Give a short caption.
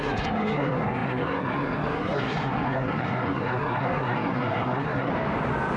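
Steady roar of rushing water from a river waterfall.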